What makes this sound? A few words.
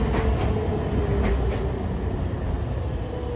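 tram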